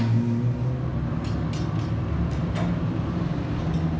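Steady low mechanical hum of workshop machinery, with a sharp metallic clank right at the start and a few lighter clicks around the middle.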